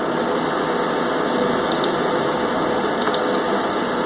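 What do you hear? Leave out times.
Steady background hum and hiss of room noise, with a few faint ticks.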